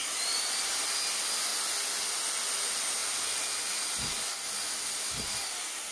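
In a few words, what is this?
power drill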